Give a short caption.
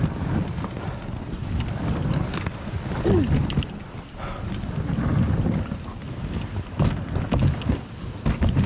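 Dog sled running on a packed snow trail: the runners hiss and scrape over the snow while a team of Canadian Inuit dogs pads along in a steady patter.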